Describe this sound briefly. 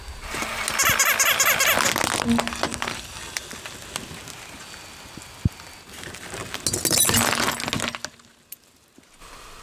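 A car tyre rolling over and crushing brittle objects on asphalt.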